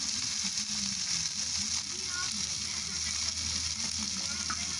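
Beef shank pieces searing in hot oil on a disco de arado (plough-disc griddle): a steady sizzling hiss.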